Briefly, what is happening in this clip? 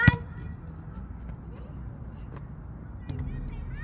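A rubber ball thumping against a brick wall and bouncing on asphalt.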